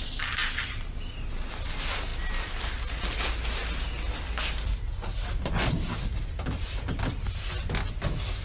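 Two cats eating dry kibble from a plastic bowl: small crunches and clicks over a low steady hum. Near the end a broom sweeps a wooden floor.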